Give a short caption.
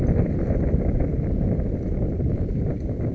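Loud, steady wind buffeting on the microphone, with faint scattered ticks and rattles.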